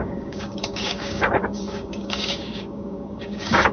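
Pages of a hardbound cookbook being turned by hand: several soft, brief paper rustles.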